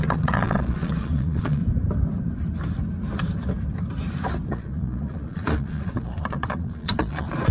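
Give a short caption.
A few light knocks and scrapes as the gear-oil filler hose is handled and pulled from the gearbox fill hole, over a low steady rumble.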